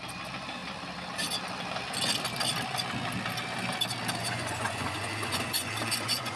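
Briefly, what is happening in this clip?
Diesel engine of heavy earthmoving machinery (bulldozer or dump truck) running.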